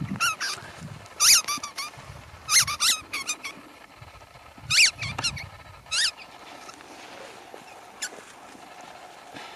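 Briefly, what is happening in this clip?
Squeaky rubber ball squeaking as a husky chews on it.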